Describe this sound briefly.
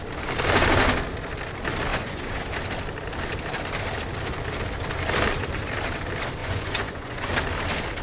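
A car driving, with steady road noise and repeated thumps and knocks.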